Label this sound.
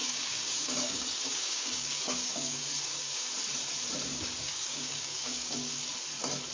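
frying onions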